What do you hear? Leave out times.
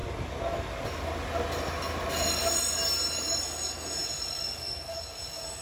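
Bus-type rail inspection car passing and running away on the track, with a low engine rumble throughout.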